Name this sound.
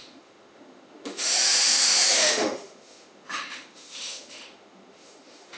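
cordless drill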